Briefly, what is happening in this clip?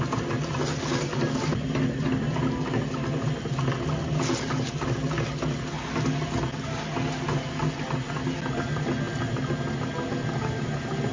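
Electric meat grinder running steadily, grinding chocolate-coated wafer ice cream cones, with scattered crackles from the crushed cones.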